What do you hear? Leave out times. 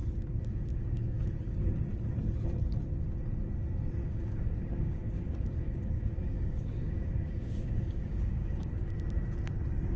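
Italo high-speed electric train running, heard from inside the carriage: a steady low rumble with a faint, steady high tone and occasional light clicks.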